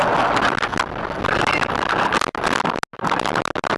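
Vehicle crash heard from inside the car: a jumble of knocks, rattles and scraping over rough noise, cutting out briefly about three seconds in.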